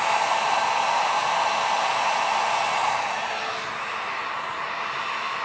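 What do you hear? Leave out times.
Drillmaster handheld heat gun blowing hot air onto a plexiglass sheet, a steady fan-driven rush.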